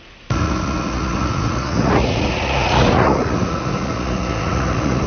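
Yamaha DT 125's single-cylinder two-stroke engine running steadily under way, cutting in suddenly about half a second in, with wind rush swelling and fading around the middle. The overheating engine is held at low revs in fifth gear at about 30 km/h.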